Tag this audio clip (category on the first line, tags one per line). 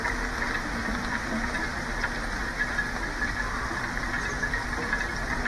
Soundscapes > Nature
artistic-intervention
Dendrophone
data-to-sound
nature
raspberry-pi
natural-soundscape
weather-data
phenological-recording
sound-installation
soundscape
alice-holt-forest
field-recording
modified-soundscape